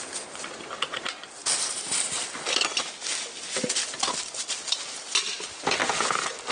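Rummaging in a fabric backpack: irregular rustling, scraping and crinkling, with dry leaves crunching under a kneeling person.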